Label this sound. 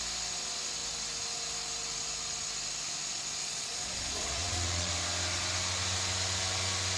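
car engine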